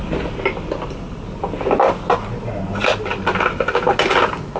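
Makeup products and brushes being handled and rummaged through: a few sharp clicks and knocks about two and three seconds in, then a run of small rattling clatter.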